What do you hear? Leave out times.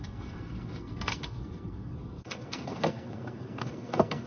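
Groceries being handled and put away: scattered light knocks, clicks and packaging rustles as items are picked up and set down.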